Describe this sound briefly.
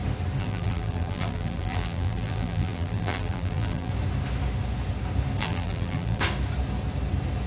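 A spatula stirring food in a frying pan, knocking against the pan in a handful of sharp clicks, over a steady low rumble.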